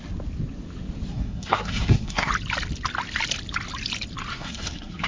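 Stream water splashing and trickling as a hand scoops it over a fish to rinse it, starting about two seconds in, with irregular splashes and drips.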